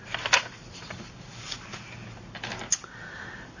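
Handmade bookmarks with small charms and a traveler's notebook being handled: scattered light clicks and rustles, the sharpest about three seconds in.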